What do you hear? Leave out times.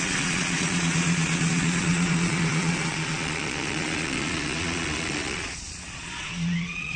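CNC abrasive-belt polishing machine grinding a metal faucet part: a steady hiss of belt on metal over a low motor hum.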